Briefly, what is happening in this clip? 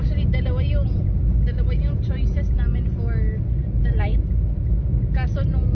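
Steady low rumble of a car's engine and tyres on the road heard from inside the cabin while driving, under a woman talking throughout.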